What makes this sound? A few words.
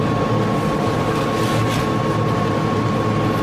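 machine hum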